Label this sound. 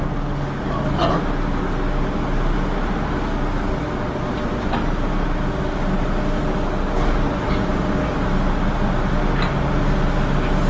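telehandler engine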